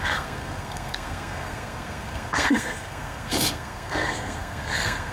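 A person sniffing and taking short, sharp breaths through a runny nose and a burning mouth from very spicy ghost pepper noodles. There are several quick breaths, the loudest two about two and a half and three and a half seconds in.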